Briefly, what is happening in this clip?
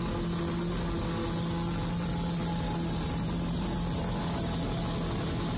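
Fortschritt E-281 self-propelled forage harvester running steadily while chopping maize, heard from inside the cab: a constant machine drone with a steady hum.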